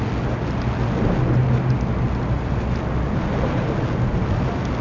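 Wind buffeting the microphone as a steady low rumble, with a low hum under it that swells briefly between one and two seconds in.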